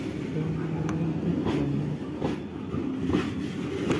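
Freight train wagons rolling past close by, a steady rumble with the wheels clacking over the rail joints about once a second.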